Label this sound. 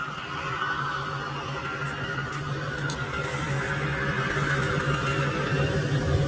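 engine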